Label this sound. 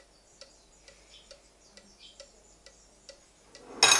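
clock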